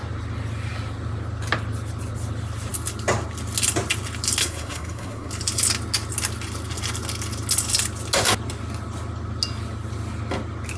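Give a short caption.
Hard-boiled eggs being peeled by hand.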